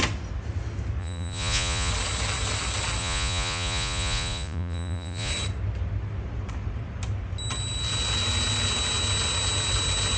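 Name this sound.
impact driver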